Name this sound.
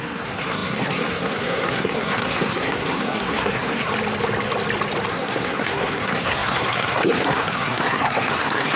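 creek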